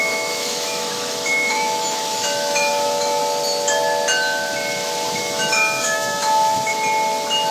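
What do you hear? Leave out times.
Garden wind chimes, among them a hanging metal tube chime, rung by the wind: several long, overlapping tones struck at irregular moments and left to ring on.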